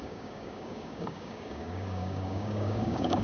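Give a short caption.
Car driving in city traffic.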